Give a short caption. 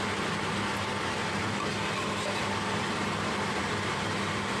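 Steady hum and whir of a kitchen fan.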